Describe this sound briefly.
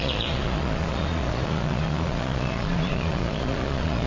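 Steady low outdoor background hum.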